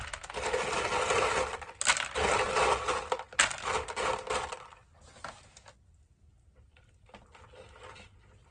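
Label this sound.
clay pebbles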